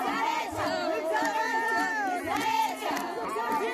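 A crowd of women singing and calling out together, with high, rapidly trilling ululation rising above the voices and hands clapping.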